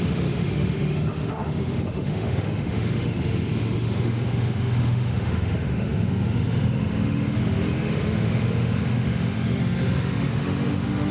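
Motorcycle engines running close by, with the engine note climbing steadily through the second half as vehicles accelerate.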